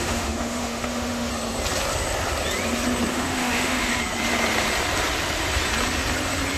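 Small electric motor of a radio-controlled model truck whirring in three spells of a second or two each, over a steady hiss.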